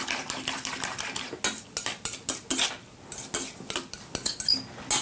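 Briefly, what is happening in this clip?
A utensil stirring a wet mixture of shrimp, egg white and green onion in a stainless steel bowl.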